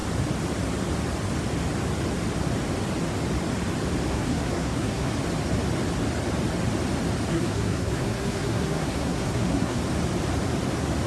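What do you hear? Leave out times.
Waterfall pouring into a rocky plunge pool: a steady, unbroken rush of falling and churning water.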